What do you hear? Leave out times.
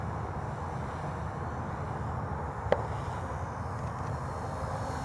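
RC helicopter flying overhead: a steady noisy drone with a faint high whine that wavers up and down as the rotor speed changes. Scattered sharp clicks pop up irregularly through it.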